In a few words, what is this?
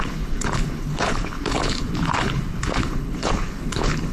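footsteps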